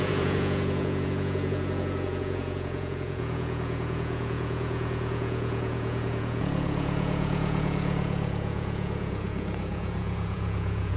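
Freshly rebuilt GM 1.5-litre LFV turbocharged four-cylinder engine of a Vanderhall Venice GTS, just started and running at idle on its first run after the rebuild. The idle speed shifts in steps, about three seconds in and again about six seconds in.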